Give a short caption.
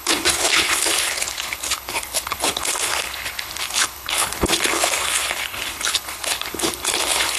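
Bead-studded slime being stretched, folded and squeezed by hand, giving off sticky crackling in irregular bursts.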